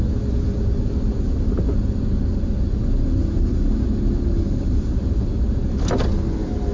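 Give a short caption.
Steady engine and road noise from inside a car driving at low speed.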